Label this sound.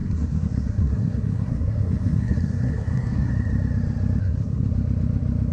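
motorcycle engine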